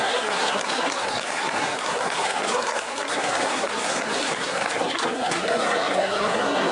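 Audience laughing, clapping and chattering, a steady crowd reaction filling a large hall.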